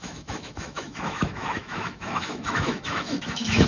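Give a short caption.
Domestic cat making short meows and chirps amid small clicks and knocks.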